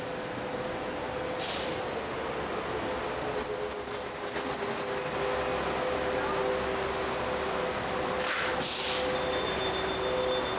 Los Alpes Cll. 30 entre Cra.82C y, Belén, Medellín, Antioquia, Colombia - MetroPlus, estacion Los Alpes.
Es un paisaje muy contaminado auditivamente, donde hace alarde el constante bullicio humano y la maquinaria destinada para el transporte. Lo cual opaca casi totalmente la presencia de lo natural y se yuxtapone el constante contaminante transitar humano.